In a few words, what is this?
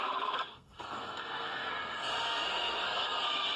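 monster roar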